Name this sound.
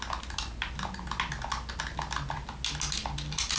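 buttons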